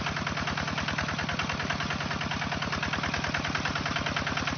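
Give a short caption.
Two-wheel walking tractor's single-cylinder diesel engine running steadily with a rapid even chug, driving its cage wheels through paddy mud.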